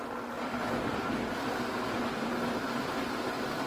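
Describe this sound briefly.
Kitchen blender beating corn cake batter.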